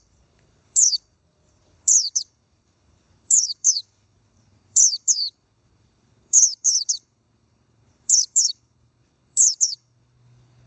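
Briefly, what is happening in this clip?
Male Oriental white-eye of the buxtoni race ('pleci buxtoni') giving short, high, down-slurred call notes.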